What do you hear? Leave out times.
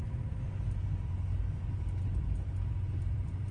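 Steady low rumble of a vehicle driving on a gravel road, heard from inside the cab: engine and tyre noise, with a few sharp knocks.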